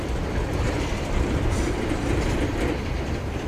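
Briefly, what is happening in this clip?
Freight cars of a Norfolk Southern train rolling past, a steady rumble with wheels clattering on the rails and a few brief high-pitched wheel screeches.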